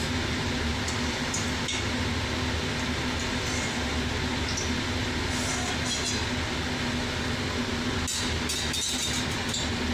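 Steady hum of a kitchen chimney exhaust fan, with a few clinks of a metal spatula on an aluminium wok and a quick cluster of metal clinks near the end as the batter bowl and its spoon are handled.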